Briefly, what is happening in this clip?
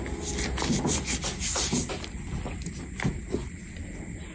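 Hands squeezing and crumbling dry chunks of blue cornstarch and gym chalk with glitter.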